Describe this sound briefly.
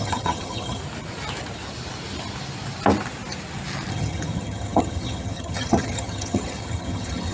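Slow footsteps in flip-flops with scattered soft knocks and clicks.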